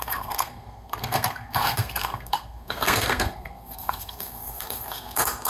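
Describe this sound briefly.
Plastic toy fruit pieces being handled and knocked together on a plastic cutting board: many light plastic clicks and taps, some in quick runs.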